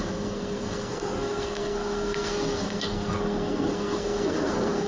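Steady hum inside a Kone elevator cab, two even tones over a fan-like whirr, as the car's sliding doors close; a few light clicks.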